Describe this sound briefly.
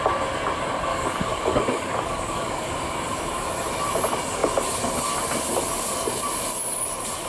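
Passenger coaches of an electric-hauled train rolling past at speed: wheels clattering over the rail joints, with thin steady squealing tones from the wheels.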